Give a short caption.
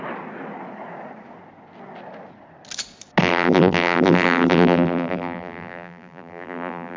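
Bren Ten pistol firing in rapid fire.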